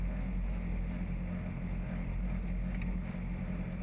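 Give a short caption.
Off-road buggy's engine running steadily under load, heard from the cockpit.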